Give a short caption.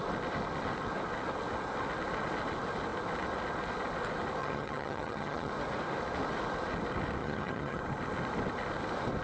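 Steady wind rush buffeting the microphone of a camera mounted on a moving road bicycle, mixed with the rolling hum of tyres on asphalt.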